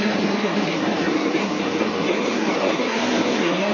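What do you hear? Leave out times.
Industrial chain-plate-fed wood chipper and its conveyors running, a loud steady mechanical din.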